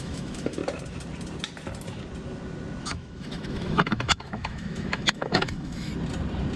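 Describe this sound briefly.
Frying pan of sliced apples cooking in butter, over a steady low hum.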